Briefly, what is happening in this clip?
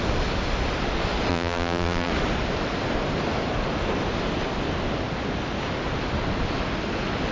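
Ocean surf washing onto a sandy beach.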